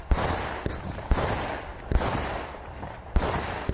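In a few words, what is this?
firework battery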